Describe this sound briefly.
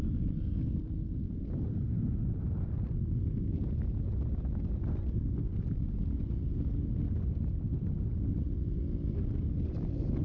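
Motorcycle engine running at cruising speed.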